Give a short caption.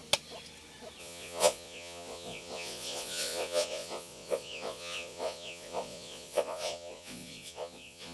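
Kitchen knife sawing and chopping through a large river fish (vaala meen) on a wooden board: rasping strokes as the blade is drawn through flesh and bone, with sharp knocks each time it strikes the board.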